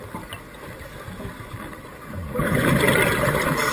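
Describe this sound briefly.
Scuba diver breathing through a regulator underwater.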